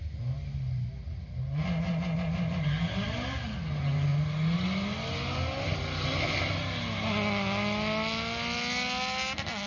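A Ford F-150 pickup with a 351 V8 and a Honda Civic launching side by side down a drag strip, engines accelerating hard under full throttle. The engine pitch climbs and drops back at each gear change, about three times, then rises steadily near the end as the cars pull away.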